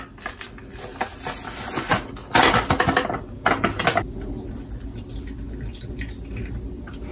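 A biscuit-mix packet crinkles and rustles as it is handled and the dry mix is shaken out into a bowl, loudest about two and a half seconds in. After that comes the quieter scrape and patter of a wooden spoon stirring the dry mix in the bowl.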